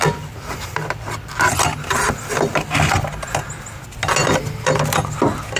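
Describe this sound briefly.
A flat trim bar prying and scraping around a wheel cover to pop it off the wheel: an irregular run of clicks, knocks and scrapes.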